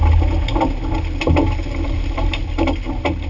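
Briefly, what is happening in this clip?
A fishing boat in rough sea: a steady low rumble with splashing water and spray, broken by irregular knocks.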